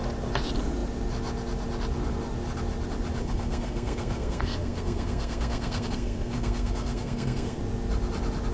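Faber-Castell Polychromos coloured pencil shading on coloring-book paper, a soft rapid scratching of short back-and-forth strokes that grows busier a few seconds in. A faint steady hum runs underneath, with two small ticks, one near the start and one about halfway.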